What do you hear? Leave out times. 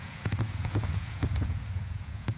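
Fireworks display: aerial shells bursting in the sky, about ten sharp bangs, some in quick clusters, over a continuous low rumble of booms.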